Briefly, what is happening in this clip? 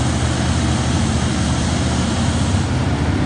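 Terex RH170 hydraulic mining shovel's diesel engine running steadily under load as it digs into the face and lifts a full bucket, a loud, even drone.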